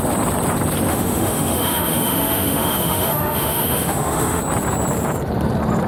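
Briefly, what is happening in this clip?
CF Moto 850 quad's engine running under way, with wind on the microphone.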